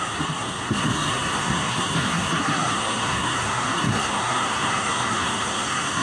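Steady static hiss from a ghost-box app on a smartphone, a continuous rush of noise that grows a little louder about a second in, with faint choppy fragments underneath.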